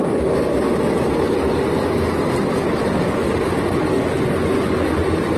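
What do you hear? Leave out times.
An O gauge model train running on the layout track, giving a steady rumble of motor and wheels.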